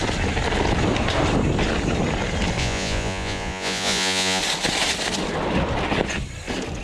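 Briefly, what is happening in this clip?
Mountain bike rolling fast over a leaf-strewn dirt singletrack: tyres running over dirt and dry leaves while the chain and frame rattle continuously over the bumps, with wind rumbling on the microphone.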